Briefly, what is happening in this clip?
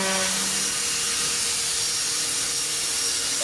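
Corded electric random orbital sander running steadily, sanding hardened ABS repair compound over a crack in a camper's ABS ceiling panel.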